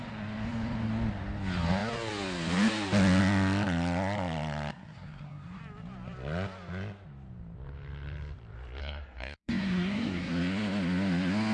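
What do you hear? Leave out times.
Motocross bikes revving hard and riding past, the engine pitch climbing and falling again and again with throttle and gear changes.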